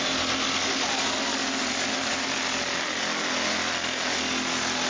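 Several small racing kart engines running at speed together, a steady buzzing drone of overlapping engine notes as the karts circle the track.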